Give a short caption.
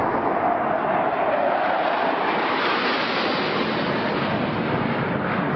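Sukhoi Su-24 jet passing low overhead.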